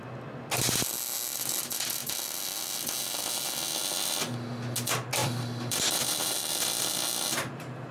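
MIG welder arc crackling as a steel cross tube is welded onto a hydraulic cylinder's end: one bead starting about half a second in and running for nearly four seconds, a few short sputters, then a second, shorter bead that stops about a second before the end. A low hum is heard in the pause between the beads.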